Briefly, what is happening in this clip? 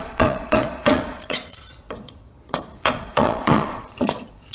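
Wooden mallet striking the handle of a bench chisel to chop waste out of a notch in black walnut.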